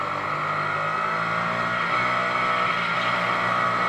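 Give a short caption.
Sodi RX250 rental go-kart's engine heard onboard at racing speed, its pitch rising and falling as the throttle is lifted and reopened through corners.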